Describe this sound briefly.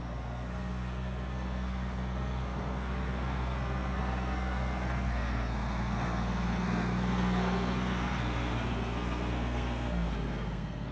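Compact diesel tractor engine running.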